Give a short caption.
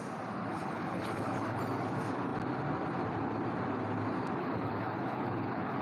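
Steady rushing rumble, like road traffic, that starts suddenly with a bump and holds at an even level.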